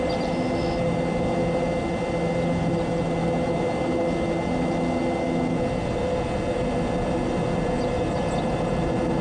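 Steady low hum of an idling vehicle engine, holding a few low pitches that fade in and out, over a constant hiss.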